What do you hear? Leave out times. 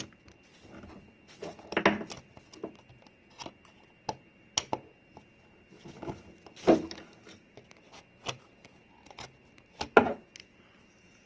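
Hand work with a Phillips screwdriver taking a plastic smoke-detector mounting plate off a ceiling: scattered clicks, knocks and scrapes of plastic and metal at irregular intervals.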